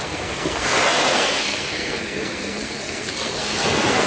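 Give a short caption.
Small waves breaking and washing up on a sandy beach, the surf swelling in about four louder surges, with wind buffeting the microphone and a faint steady low hum underneath.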